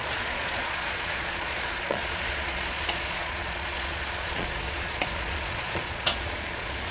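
Vegetables sizzling steadily as they are stir-fried in a wok, with a few light clicks of the wooden spatula against the pan as it tosses them.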